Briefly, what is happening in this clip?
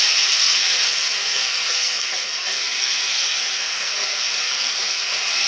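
Railway coaches rolling past close by, a steady rush of wheels on rail.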